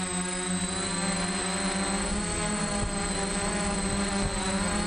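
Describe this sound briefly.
DJI F450 quadcopter's electric motors and propellers buzzing steadily, heard from a GoPro mounted on the craft.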